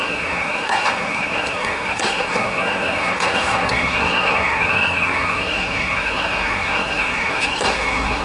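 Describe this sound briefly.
Tennis rally.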